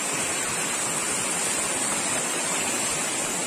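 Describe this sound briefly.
Waterfall and the stream cascading over boulders below it: a steady rush of falling water.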